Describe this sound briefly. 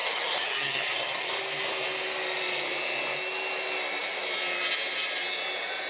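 Handheld circular saw starting up and ripping a 25 mm spruce board along the grain, the motor straining noticeably under load with its pitch sagging as it bogs.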